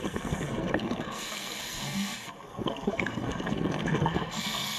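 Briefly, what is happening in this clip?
Scuba diver breathing through a regulator underwater: a hissing inhale.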